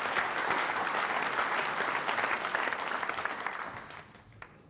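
Audience applauding, the clapping dying away about four seconds in.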